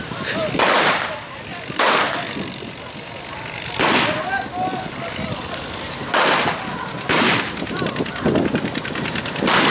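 Six gunshots from revolvers firing blanks in a staged gunfight, spaced unevenly about one to two and a half seconds apart, each a sharp crack with a short echo.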